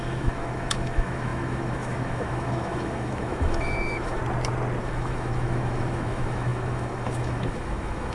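Wind and water noise on a boat, with the steady low hum of a small electric motor that stops about three-quarters of the way through. A short high beep sounds near the middle.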